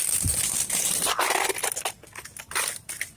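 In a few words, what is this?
microphone noise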